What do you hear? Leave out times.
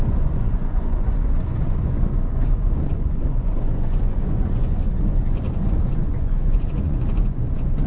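Steady low rumble of engine and tyres on a dirt road, heard from inside a moving vehicle's cab, with faint scattered rattles and clicks.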